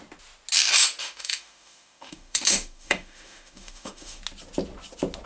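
Metal bar clamps being set and tightened on a glued wooden block: a loud metallic clatter and scrape about half a second in, a sharp clink about two and a half seconds in, then a run of softer knocks and clicks, roughly two a second, as the clamp handles are wound tight.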